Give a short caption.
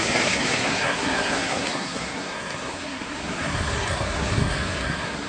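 City street traffic: buses and cars running and passing.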